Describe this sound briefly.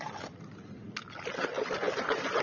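Soapy water sloshing and splashing as a muddy plastic toy truck is scrubbed with a foamy scrubber in a basin.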